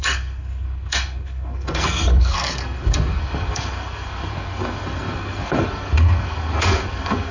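Household handling noises: a few sharp clicks and knocks, a stretch of rustling, and several low thumps as someone moves about a room.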